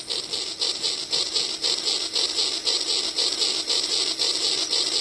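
Battery-powered toy train running on plastic track: a rapid, even mechanical clatter of about five ticks a second from its motor and wheels.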